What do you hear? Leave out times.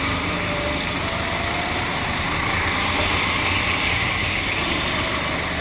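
Go-kart motor running at speed, its pitch rising and falling over a steady rushing noise.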